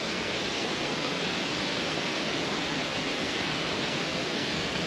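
Steady, even hiss of background noise, with no distinct event.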